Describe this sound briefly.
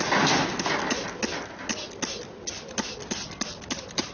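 Cleaner being sprayed onto a barbecue kettle lid: a run of short, sharp spraying clicks and hisses.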